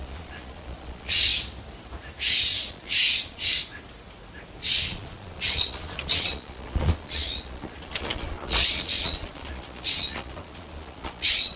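Steller's jay giving about a dozen short, harsh, raspy calls at irregular intervals, beginning about one and a half seconds in. A low thump is heard about halfway through.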